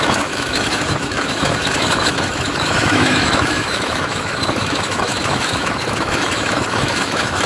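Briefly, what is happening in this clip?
1967 Pannonia P10's 250 cc single-cylinder two-stroke engine running under way.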